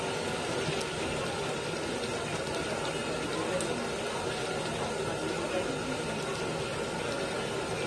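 Battered eggplant slices (beguni) deep-frying in a karahi of hot oil, a steady sizzle with no break.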